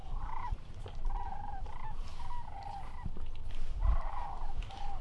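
Sandhill cranes calling: repeated rolling calls from several birds, overlapping one another, over a steady low rumble.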